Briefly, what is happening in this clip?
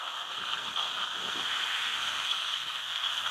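Skis sliding and scraping over groomed, packed snow on a descent: a steady hiss that swells and eases several times, with a few light clicks.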